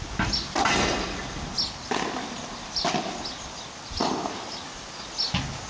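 Padel rally: a series of sharp pops of the ball struck by the solid padel rackets and bouncing on the court, about one a second, the loudest a little over half a second in.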